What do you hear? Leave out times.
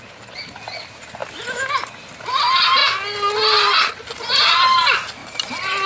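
Sheep and goats of a grazing flock bleating.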